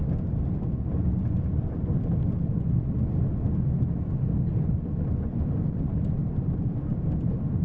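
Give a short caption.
Steady low rumble of a moving vehicle, road and wind noise heard from inside it as it drives along.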